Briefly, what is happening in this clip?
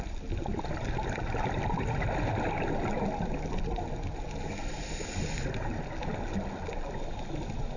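Underwater ambient noise over a coral reef.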